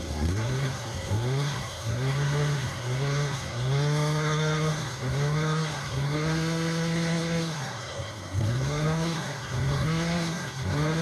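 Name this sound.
brush cutter engine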